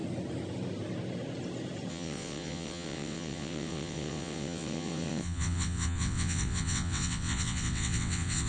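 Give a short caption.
Gas pump nozzle dispensing fuel into a car's tank.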